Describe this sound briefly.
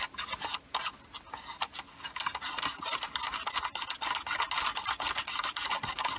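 Rapid rasping and clicking of plastic on plastic as a USB charger socket's threaded body and its plastic retaining ring are turned by hand in a plastic holder panel, with fingers rubbing on the plastic.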